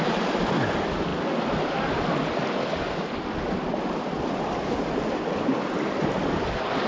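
Steady rush of the Saugeen River's fast floodwater.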